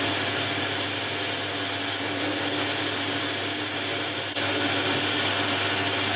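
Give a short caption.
Boxford lathe running and turning down a metal bar, with the motor and gearing humming steadily under the cutting noise.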